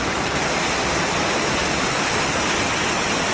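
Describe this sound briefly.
Steady roar of rushing water from waterfalls pouring into rocky pools.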